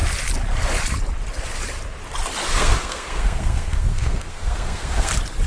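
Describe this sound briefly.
Wind buffeting the microphone with a heavy low rumble, over small waves lapping and sloshing in shallow open water.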